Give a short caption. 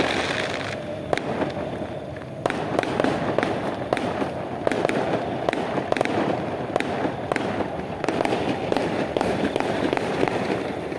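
Fireworks going off.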